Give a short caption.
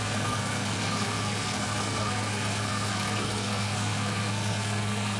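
John Deere 200C LC excavator's diesel engine running steadily under working load as the machine digs and tracks over the dirt pile, a deep even hum with a thin steady whine above it for much of the time.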